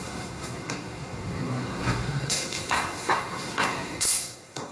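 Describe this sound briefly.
Kitchenware clinking and knocking as it is handled in a drawer: a string of light clatters.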